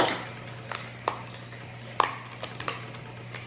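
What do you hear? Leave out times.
Small cardboard boxes being handled and pulled open: scattered sharp clicks and taps.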